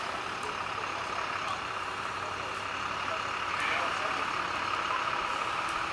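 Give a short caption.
Outdoor city background noise: a steady hum of road traffic.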